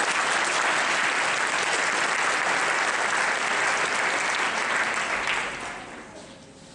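Audience applauding: dense clapping that starts at once, holds for about six seconds, then dies away.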